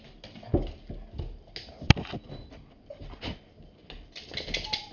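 Close handling noise: rustling with scattered knocks and taps, one sharp click about two seconds in, and louder rustling near the end.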